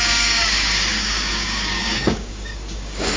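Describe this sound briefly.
Cordless drill-driver running a Phillips screw into a dishwasher's door panel.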